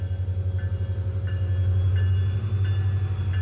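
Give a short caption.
BNSF diesel-electric locomotive passing slowly with a steady low engine rumble.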